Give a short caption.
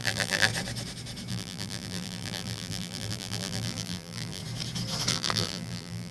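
Pencil shading on paper: quick back-and-forth strokes of the graphite rubbing and scratching across the page. The strokes come in spells.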